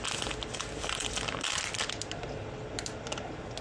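Clear plastic bag around a wax melt crinkling as it is handled, in irregular crackles that are loudest about one and a half seconds in and thin out after that.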